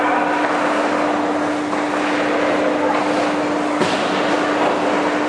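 Indoor ice rink ambience during a hockey drill: a steady machine hum with one constant tone under a wide wash of noise. One sharp crack of stick or puck comes about four seconds in.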